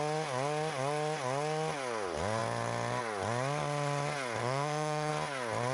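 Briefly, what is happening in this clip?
Stihl MS382 two-stroke chainsaw ripping a log lengthwise along the grain.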